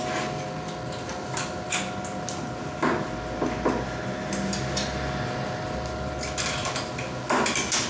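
Small hammer tapping a 2 mm steel punch, a series of irregular metal-on-metal clinks with the loudest taps near the middle and near the end. The punch is staking a chart recorder pen arm's clevis closed to take the play out of its pivot.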